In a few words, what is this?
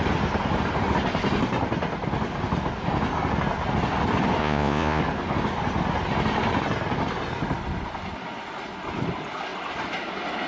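train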